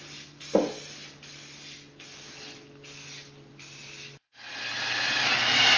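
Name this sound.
cordless drill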